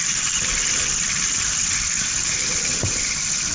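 DMK Bluemoon 1500 spinning reel being cranked to retrieve line, a steady whirr with a fine, even ticking from the gears, over a constant high insect chorus. A single click comes about three seconds in.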